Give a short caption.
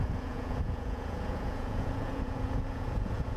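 Yamaha XT 660Z Ténéré's single-cylinder engine running while riding, its note wavering a little, over steady wind and road noise.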